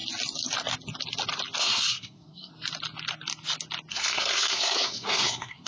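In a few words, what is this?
plastic bag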